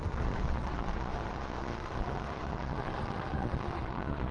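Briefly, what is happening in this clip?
Wind buffeting the microphone of a camera held outside a moving Chevrolet G20 conversion van, with the van's driving rumble underneath.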